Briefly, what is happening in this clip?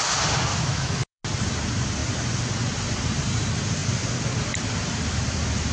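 Steady outdoor background hiss with a low rumble.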